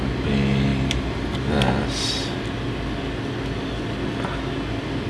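A steady low mechanical rumble, like running machinery or an engine, with a short pitched hum in the first two seconds and a few faint clicks and a brief hiss.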